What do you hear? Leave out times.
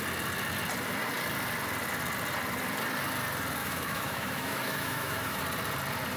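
1947 Harley-Davidson motorcycle engine being started: a few faint knocks.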